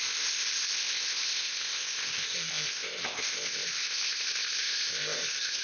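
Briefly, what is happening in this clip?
Whole koi fish (climbing perch) frying in hot oil in a pan, a steady sizzle, fried until crisp. A metal spatula moves the fish.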